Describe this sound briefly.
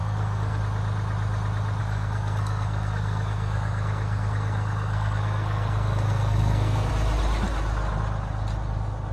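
A 1983 Thibault ladder truck's diesel engine idling with a steady low hum.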